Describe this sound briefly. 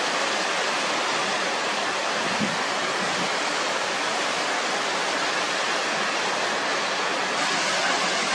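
Steady rush of water cascading down a wide, smooth rock face.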